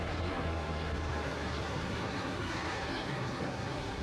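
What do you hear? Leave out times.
Steady machinery noise with a low hum and scattered light clicks.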